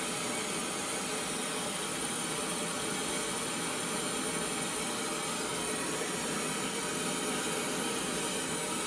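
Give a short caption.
Visaton BG 20 full-range speaker with tweeter dome playing a steady test noise for a frequency-response measurement: an even hiss with little deep bass.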